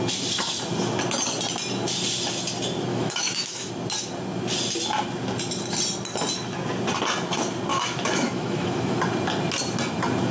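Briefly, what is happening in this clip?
Kitchenware clatter: metal spoons and a ladle clink and knock against ceramic soup bowls and stainless steel pots, with many sharp knocks throughout, over a steady hum.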